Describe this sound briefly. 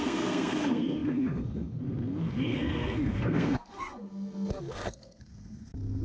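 Home-built FPV quadcopter's brushless motors whining, the pitch rising and falling continuously as the throttle changes in flight.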